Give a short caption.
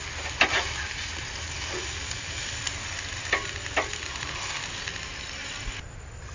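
Whole spatchcocked chicken grilling over charcoal.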